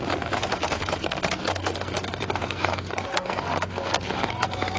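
Rapid, irregular clicking and knocking over a steady low hum.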